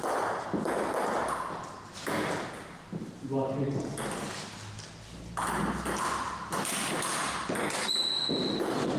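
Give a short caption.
Table tennis rallies: the ball clicking back and forth off the rackets and table in quick runs of strikes.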